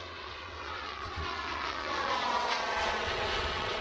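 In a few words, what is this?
model jet engine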